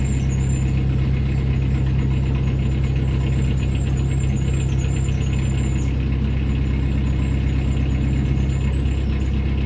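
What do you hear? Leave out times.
Narrowboat engine running steadily at about 1,000 RPM, just above tickover, while the boat cruises slowly.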